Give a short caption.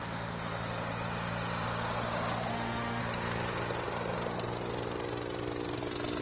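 Fire-rescue helicopter's rotor and turbine running loud and steady.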